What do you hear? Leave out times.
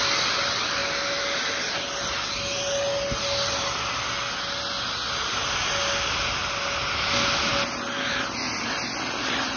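Electric fogger's motor running steadily with a high, hissing whine as it puts out disinfecting mist.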